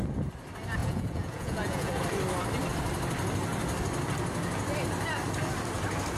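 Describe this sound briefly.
Outdoor background of people talking.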